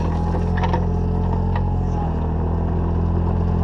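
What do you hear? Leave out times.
Takeuchi TB014 mini digger's diesel engine running steadily under working load, with higher tones above it that shift in pitch as the boom and bucket move.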